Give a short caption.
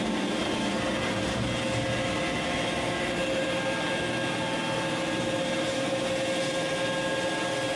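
iRobot Roomba i3 robot vacuum cleaning a bare wooden floor: a steady whirr from its suction fan and brushes.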